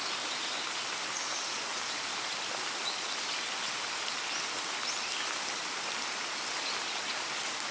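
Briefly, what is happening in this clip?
Light rain falling: a steady soft hiss with faint scattered ticks.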